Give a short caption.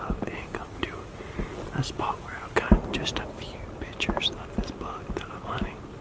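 A man whispering, on and off, with small mouth clicks.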